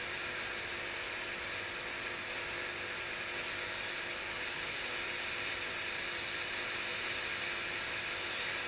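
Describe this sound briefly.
Hot-air rework station (Blackjack BK6000) blowing a steady hiss of hot air onto a phone logic board, reflowing the solder on pads where capacitors were removed.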